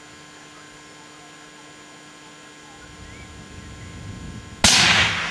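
A single rifle shot from a Savage Weather Warrior in .270, fired about four and a half seconds in: a sharp, very loud crack followed by a rolling echo across the valley that swells again about a second later as it dies away.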